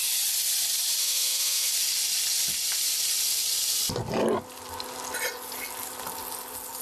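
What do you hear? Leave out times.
Steak and vegetables sizzling in butter in a skillet on a portable induction hot plate, with a few knocks and scrapes of a utensil in the pan.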